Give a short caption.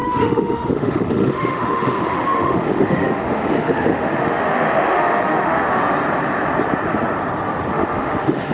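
Bolliger & Mabillard stand-up roller coaster train running through its steel track layout: a continuous rumbling roar of wheels on steel rails with a rattling texture.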